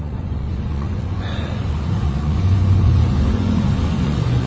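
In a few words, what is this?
truck engine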